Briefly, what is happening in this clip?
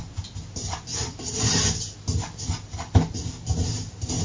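A wooden spoon scraping and stirring a thick, reduced cream-and-sugar mixture around a stainless steel saucepan, in uneven strokes with a few sharper knocks of the spoon against the pan.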